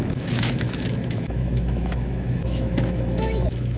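Plastic produce bag crinkling in a hand, in short crackly bursts, over a steady low store hum.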